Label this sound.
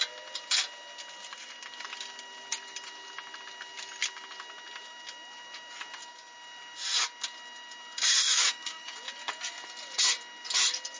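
air tool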